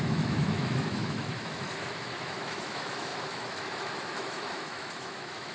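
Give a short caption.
Rain falling steadily during a thunderstorm.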